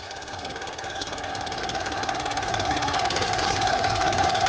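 Home-movie film projector running, a rapid, even mechanical clatter with a steady hum, growing gradually louder.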